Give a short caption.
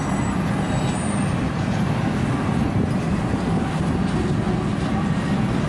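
Freight cars rolling past on the rails: a steady rumble of wheels on track.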